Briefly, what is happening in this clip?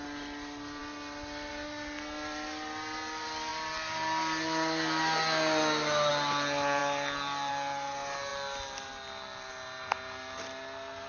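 Alcohol-fuelled engine of a radio-controlled model airplane droning steadily in flight.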